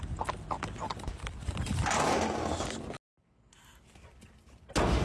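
Horse's hooves clip-clopping on an asphalt road under a rider, a run of sharp, fairly regular strikes. About two seconds in a louder rushing noise takes over, and the sound cuts off a little after three seconds; near the end a sudden loud noise starts.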